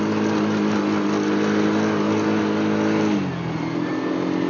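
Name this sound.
ATV engine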